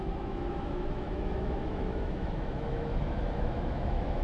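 JR East E231 series 800-subseries commuter train running, heard inside a motor car: a steady rumble of wheels on rail with a faint whine from the Mitsubishi IGBT inverter-driven traction motors, which fades out about three seconds in.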